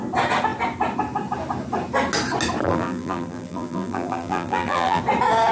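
Chickens clucking in short runs of calls, loudest near the end, with one sharp click about halfway through.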